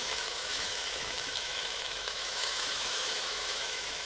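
Onion and tomato masala sizzling and steaming in hot oil in a karahi, a couple of tablespoons of water just added, as it is stirred with a silicone spatula. A steady hiss.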